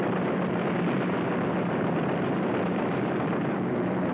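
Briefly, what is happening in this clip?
Engines droning steadily over a dense rumbling noise, their pitch shifting a little now and then.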